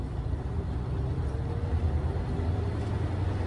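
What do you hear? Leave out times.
Isuzu Erga city bus's V8 diesel engine heard from inside the cabin, pulling under load as the bus accelerates.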